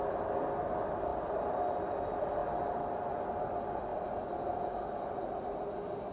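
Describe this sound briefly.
Inside a Singapore MRT train carriage while the train is running: a steady rumble of wheels on the rails mixed with the train's motor hum, and a faint steady high whine above it. It grows gradually a little quieter over the stretch.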